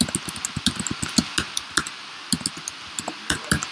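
Typing on a computer keyboard: a run of irregular key clicks with brief pauses, a few keystrokes louder than the rest about three and a half seconds in.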